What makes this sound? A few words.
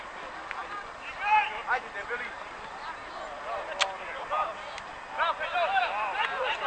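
shouting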